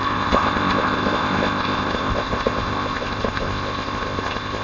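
Small stream trickling steadily, with many small gurgles and drips.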